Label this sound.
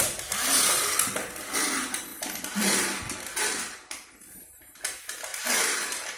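plastic toys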